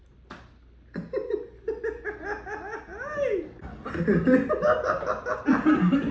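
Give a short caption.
A young man laughing hard in repeated bursts, breaking into coughs among the laughter.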